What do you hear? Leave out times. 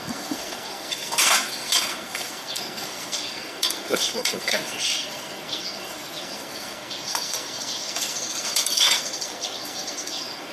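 Cutlery clinking against bowls and plates during a meal, in scattered sharp clinks with a few louder clusters of several strikes, over steady background noise.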